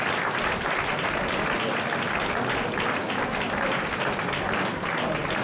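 Audience applauding steadily: many hands clapping at once, an even patter of claps.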